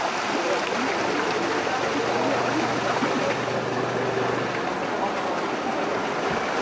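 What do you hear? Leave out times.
Steady rush of water pouring from a wall outlet into an elephant pool, with splashing from young Asian elephants wading in the water.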